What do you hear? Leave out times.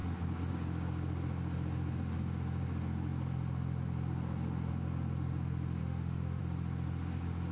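A towing boat's engine running steadily under way, a loud low drone that holds the same pitch throughout, with water rushing in the churning wake.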